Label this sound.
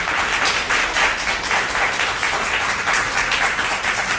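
audience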